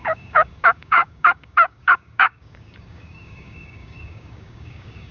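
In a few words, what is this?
turkey call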